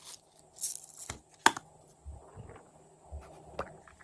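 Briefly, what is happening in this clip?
Hard plastic toy containers clicking and knocking as they are opened and handled.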